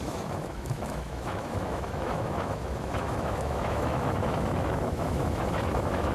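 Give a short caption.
Steady wind rush buffeting the microphone while riding at speed, with the vehicle's engine and road noise underneath.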